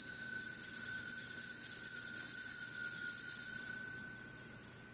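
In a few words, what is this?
bell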